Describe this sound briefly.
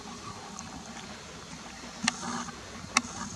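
Handling noise from a Nikon Coolpix P900 camera, picked up by its own microphone: about seven sharp clicks and taps at uneven spacing over a steady faint hiss.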